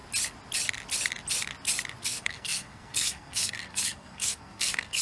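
Aerosol spray can of clear matte enamel hissing in short quick bursts, about three a second, as a light coat is sprayed on.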